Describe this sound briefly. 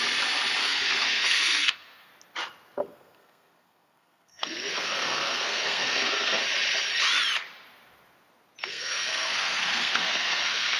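Ryobi 18-volt cordless drill boring pilot holes for mounting screws into a wooden bench.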